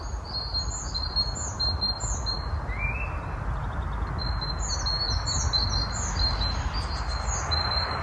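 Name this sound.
songbird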